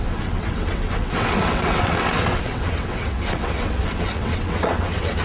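Filbert bristle brush loaded with thick paint scribbling on canvas paper: faint, irregular scratchy strokes, coming quicker near the end.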